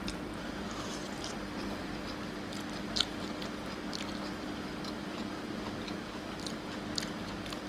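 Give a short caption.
A person chewing curry-soaked roti, with scattered soft mouth clicks and smacks.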